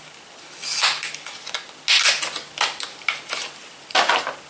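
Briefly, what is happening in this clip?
Clear plastic pouch being opened by hand.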